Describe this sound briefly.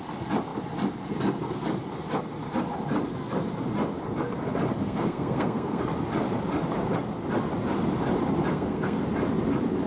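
Caledonian Railway 812 Class 0-6-0 steam locomotive No. 828 working a train away.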